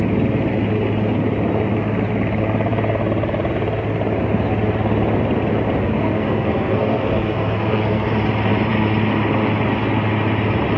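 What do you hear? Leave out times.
Helicopter hovering at a distance, a steady drone of rotor and engine with a constant low hum.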